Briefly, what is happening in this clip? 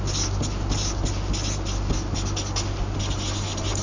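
Marker pen writing on paper: a run of faint, short scratchy strokes, with a steady low hum beneath.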